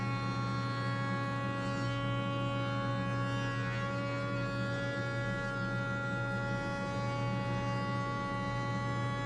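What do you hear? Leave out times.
Jointer and dust collector running with a steady, loud whine of several tones as a board is fed over the cutterhead.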